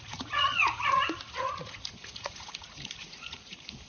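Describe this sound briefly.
Beagles giving short, high barks and yips while they search cover for a rabbit.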